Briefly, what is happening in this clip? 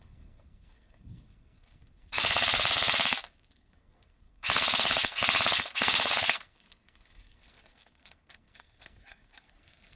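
Airsoft electric rifle (a G&P MK18 Mod 1 AEG) firing in bursts.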